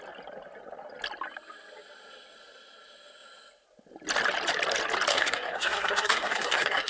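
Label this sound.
scuba regulator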